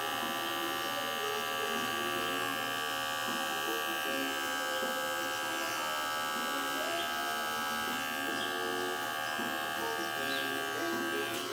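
Wahl Magic Clip cordless hair clipper running with a steady hum as it trims down mustache hairs.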